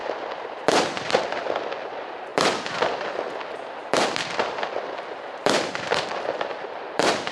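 A 19-shot, 0.8-inch firework cake (Russian Fireworks P7220 'Russkiy Suvenir') firing one shot about every second and a half. Each is a sharp launch bang, then a smaller burst pop about half a second later, trailing off in a hiss of sparks.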